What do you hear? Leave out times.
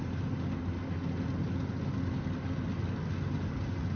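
Yanmar YH 850 combine harvester running steadily while harvesting rice, gradually growing louder as it approaches.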